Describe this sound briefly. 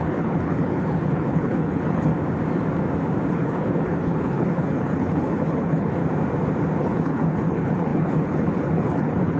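Steady in-flight cabin noise of an Airbus A319-111 heard from a window seat beside the wing: an even rush of air and hum from its CFM56-5B5 turbofan engines.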